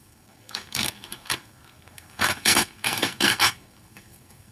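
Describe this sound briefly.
Small plastic clicks, taps and scrapes as a die-cast toy car is handled and pushed across a plastic toy car-wash playset.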